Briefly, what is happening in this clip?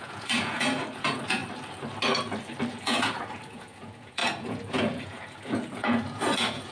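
Metal ladle scraping and clinking against a metal kadhai as chopped green onions are stirred, in irregular strokes.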